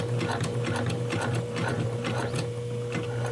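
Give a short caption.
Straight-stitch home sewing machine running steadily while stitching through layers of denim: a steady motor hum with rapid, even needle clicks.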